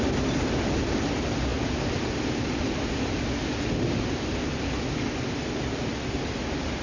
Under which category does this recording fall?
Soundscapes > Nature